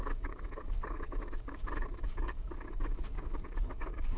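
Kaigelu long blade steel #6 fountain pen nib scratching across lined notepad paper in quick, irregular pen strokes as words are written in cursive.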